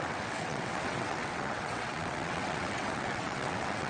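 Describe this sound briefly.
Hail and heavy rain pelting down on a wet concrete car park: a loud, steady, dense clatter and hiss with no break.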